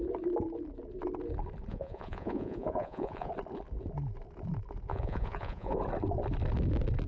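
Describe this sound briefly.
Muffled underwater sound from a camera held below the surface on a reef.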